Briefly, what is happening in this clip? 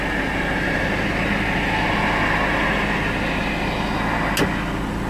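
Cabin sound of a 2004 Subaru Forester XT driving, with its turbocharged flat-four engine and the road making a steady low hum, broken by scattered sharp clicks.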